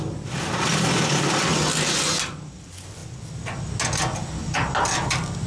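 Power drill running, boring new holes through the sheet-metal windrow deflector of a hay mower. It runs steadily for about two and a half seconds with a brief break near the start, then stops, followed by a scatter of sharp metal clicks and knocks.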